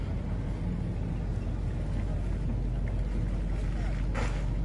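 Speedboat engine running steadily under way, with the rush of water along the hull; a short burst of noise about four and a half seconds in.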